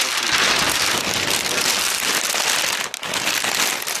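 Wrapping paper crinkling and rustling right against the microphone, a dense, steady crackle.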